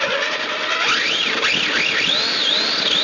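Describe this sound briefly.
Tamiya RC drift car's electric motor and drivetrain whining, heard close up from a phone strapped to the car. The pitch rises and falls again and again as the throttle is worked.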